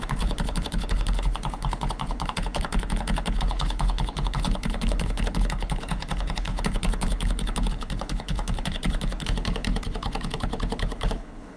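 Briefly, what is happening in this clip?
Fast, continuous typing on a FILCO Majestouch Convertible 2 tenkeyless mechanical keyboard with Cherry MX Silent Red switches and laser-etched ABS keycaps.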